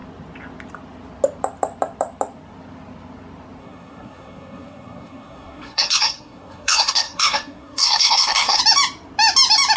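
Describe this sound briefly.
A squeaky toy squeezed in quick runs of high squeaks, with pauses between the runs.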